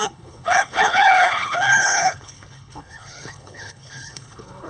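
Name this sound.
chickens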